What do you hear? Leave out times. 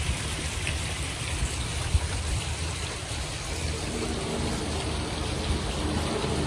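Steady splash and rush of water from a backyard pond waterfall, over a low rumble.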